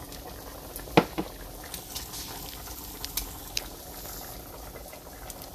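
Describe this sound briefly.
Food cooking on the stovetop.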